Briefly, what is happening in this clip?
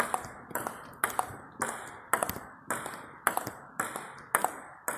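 Table tennis rally of backspin pushes.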